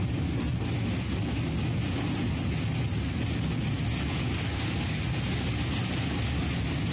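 Indian Railways passenger train running across a steel truss girder bridge, a loud steady rumble of wheels and structure heard at the coach window.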